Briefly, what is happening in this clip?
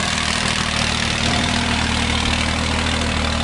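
Tractor diesel engine running steadily under load, pulling a tined cultivator through the soil.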